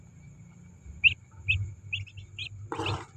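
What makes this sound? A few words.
duckling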